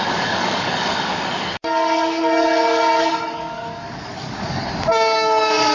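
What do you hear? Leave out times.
Indian Railways diesel locomotive horns as two express trains pass at speed. A WDP4 sounds a long multi-note horn that drops in pitch as it goes by, and its LHB coaches follow with a steady rolling noise of wheels on the track.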